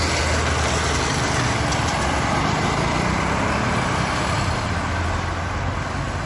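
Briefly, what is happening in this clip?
Diesel trucks hauling car-transporter trailers driving past close by, engine drone and tyre noise swelling and fading as each goes by, with the engine pitch shifting as they change speed.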